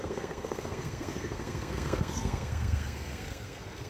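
Street traffic with a motor scooter passing close: its engine putters rapidly, then rumbles loudest about two to three seconds in, with a sharp knock just before.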